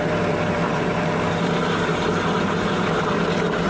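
Vitamix high-speed blender running steadily at speed, puréeing hot potato, cauliflower and broth: an even whir over a constant hum.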